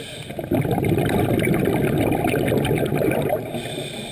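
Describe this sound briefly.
Scuba diver breathing through a regulator underwater, heard through the camera housing.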